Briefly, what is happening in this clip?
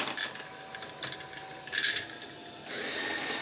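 LEGO Technic machine running on its electric motors.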